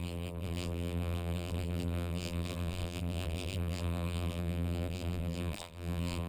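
Airflow rushing over the onboard camera of a Radian RC glider flying low, growing louder, with no motor whine. About five and a half seconds in comes a single sharp knock as the glider touches down on the sand, followed by quieter rushing.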